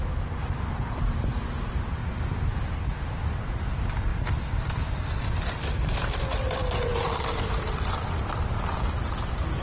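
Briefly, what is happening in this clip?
Wind rumbling on the microphone.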